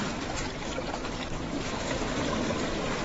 Soundscapes > Nature
Resonant sea wash sound in a small cove with a small sea arch. Some of the sounds produced are like soft sighs from some kind of creature. TASCAM DR05X